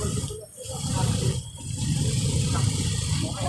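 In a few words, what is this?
traffic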